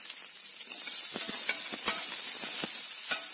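Chopped shallots, green chillies and mustard seeds sizzling in hot oil in a steel kadai, crackling now and then. The sizzle grows louder about half a second in.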